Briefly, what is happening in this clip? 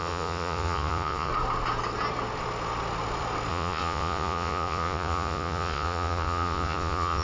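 Small crawler bulldozer's diesel engine running steadily as the machine pushes soil with its blade.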